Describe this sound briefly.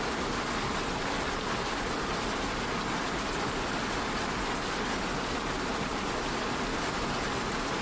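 Steady rain falling, an even, unbroken hiss with no pauses or changes in strength.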